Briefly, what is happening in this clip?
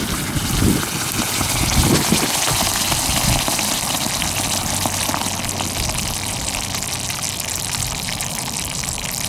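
A manganese dioxide and iron oxide thermite mix reacting to make high-carbon ferromanganese.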